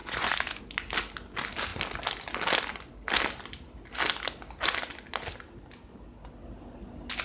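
Clear plastic packaging bag of a squishy toy crinkling irregularly as it is handled, a rapid series of sharp crackles that thins out near the end.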